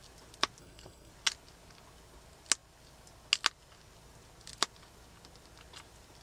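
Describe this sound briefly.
Stone arrowhead being pressure-flaked with a deer antler tine against a leather pad.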